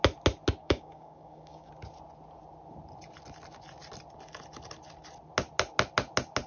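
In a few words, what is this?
eyeshadow scraping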